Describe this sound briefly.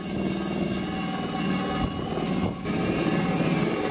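Electric drill spinning a grinding wheel against the face of a cast iron griddle, grinding down the rough cast surface: a steady motor whine over a rough scraping.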